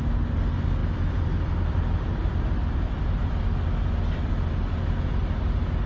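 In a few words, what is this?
truck engine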